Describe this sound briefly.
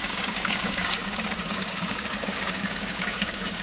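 Steady rush of running water in a koi holding tank, with a steady low hum under it.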